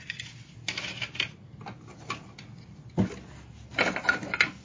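Old plastic toy train cars being handled and set down on a workbench: light clicking and rattling, in a short flurry about a second in and again near the end, with one duller knock a little after three seconds.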